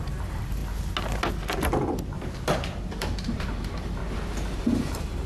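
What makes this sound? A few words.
clicks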